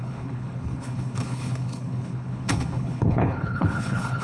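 Hands working blue painter's tape onto a plastic underbody panel resting on plywood: a few sharp taps and knocks about three seconds in, over a steady low hum, with a faint steady high tone starting just after.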